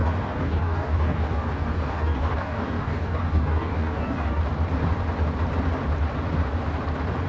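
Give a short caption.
Car driving through rain on a wet road: a steady low rumble of engine and tyres under an even hiss of rain and road spray.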